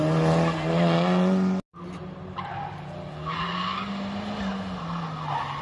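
Race car engines run hard at high revs, with tires squealing. The sound cuts off abruptly for a moment about two seconds in. Then an engine note rises and falls.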